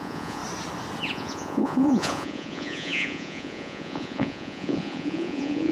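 Birds calling along a tree-lined riverbank: a short low arched call about one and a half seconds in is the loudest, followed by brief high chirps and a longer wavering call near the end. A few faint sharp clicks are heard in between.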